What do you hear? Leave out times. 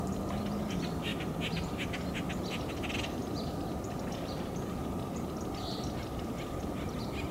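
Small birds chirping in a forest.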